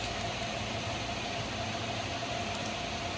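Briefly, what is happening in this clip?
Steady appliance hum and hiss: an even hiss with a low hum and a constant mid-pitched tone, unchanging throughout, with a few faint ticks.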